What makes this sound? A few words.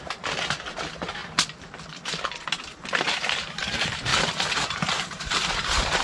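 aluminium foil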